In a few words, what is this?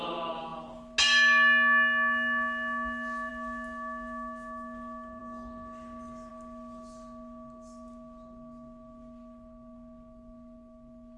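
temple bell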